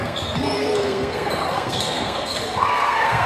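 Sounds of a basketball game: the ball bouncing on the court, shoe squeaks and the voices of spectators and players. A loud shout comes about two and a half seconds in.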